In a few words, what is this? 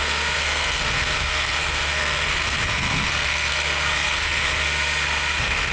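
tractor engine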